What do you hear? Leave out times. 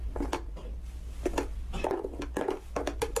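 Metal chopsticks clinking and scraping against a jar and a plate in irregular clicks and knocks, as sticky, oily food is worked out of the jar onto the plate.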